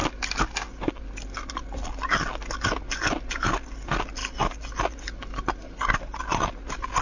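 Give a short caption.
Thin slivers of ice bitten and crunched between the teeth, a dense run of sharp crackling crunches, over a steady low hum.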